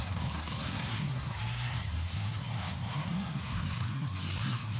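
Demolition derby cars' engines running and revving loudly in the arena, with several surges of noise over the steady low rumble.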